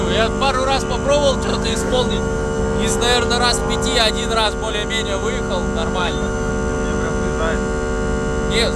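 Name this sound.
car engine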